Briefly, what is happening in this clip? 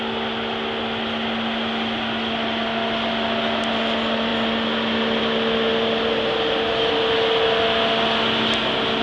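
Hitachi electric rack locomotives moving slowly at close range, a steady machine drone with a few held humming tones over a hiss. It grows louder as the locomotives draw nearer.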